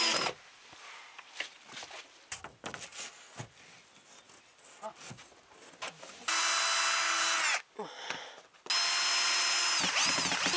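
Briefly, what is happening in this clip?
Power drill driving screws into thin plywood wall panels.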